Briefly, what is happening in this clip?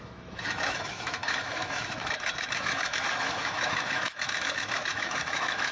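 Great States push reel mower cutting grass as it is pushed: the spinning reel blades clatter against the bed knife in a rapid run of clicks.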